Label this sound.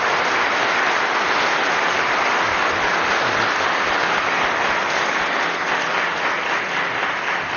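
applause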